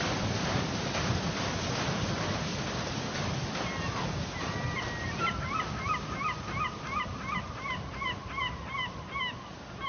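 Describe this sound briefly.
Steady rushing of water with wind noise.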